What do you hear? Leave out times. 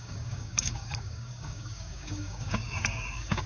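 Outdoor ambience.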